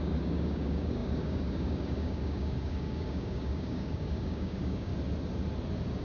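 Automatic car wash running, heard from inside the car's closed cabin: a steady low rumble.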